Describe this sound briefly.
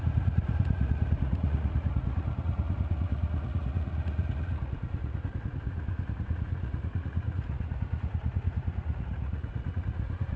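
Motorcycle engines running, picked up by a handlebar-mounted action camera's built-in microphone: a heavy, steady low rumble, with engine notes rising and falling as revs change.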